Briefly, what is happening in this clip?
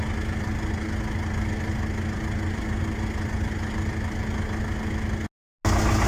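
Heavy work-vehicle engines running at idle, a steady hum that changes abruptly several times.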